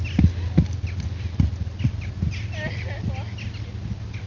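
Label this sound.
horse hooves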